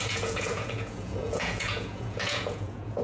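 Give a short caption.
Kitchen dishes and utensils clinking and knocking as spice ingredients are tipped into a blender jar. A quick run of small clicks comes first.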